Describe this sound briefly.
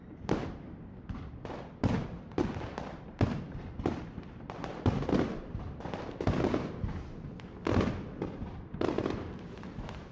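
Fireworks display.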